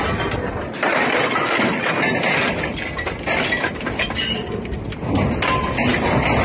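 Scrap metal clanking and rattling, with many sharp metallic knocks, over the low hum of heavy machinery.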